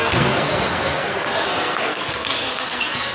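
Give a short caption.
Table tennis rally: a celluloid ball clicking sharply off bats and table in quick exchanges, with voices from the hall behind.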